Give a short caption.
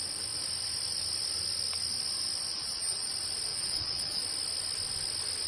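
Steady, high-pitched chorus of singing insects: two continuous shrill trills, one above the other.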